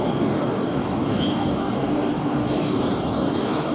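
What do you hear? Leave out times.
Steady low rumble of outdoor city ambience heard from high up.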